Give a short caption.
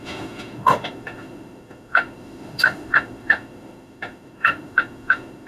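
Stylus tip tapping and clicking on a tablet screen while writing by hand.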